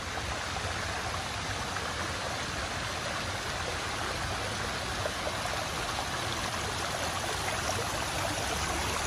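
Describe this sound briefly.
Small waterfall and creek running over rock ledges.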